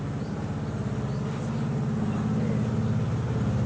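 A low engine running steadily at idle with a fast, even throb, growing a little louder about halfway through.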